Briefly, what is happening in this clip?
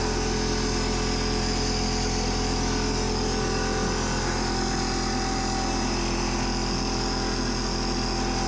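Portable electric air compressor running with a steady, unchanging hum.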